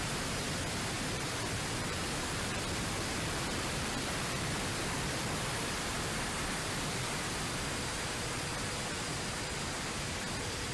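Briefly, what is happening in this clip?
Onboard sound of a model A-10's twin 70 mm electric ducted fans in flight, heard as a steady rushing hiss with a faint high whine that shifts a little in pitch, as carried over an analog FPV video link.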